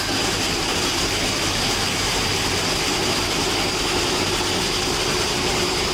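Roasted-peanut red-skin peeling machine running steadily, its friction rollers turning with a constant hum and a high steady whine, over the hiss and rattle of peanuts pouring through the chutes.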